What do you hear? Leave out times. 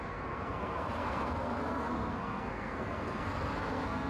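Road traffic: cars passing one after another on a paved road, each rising and fading with tyre and engine noise.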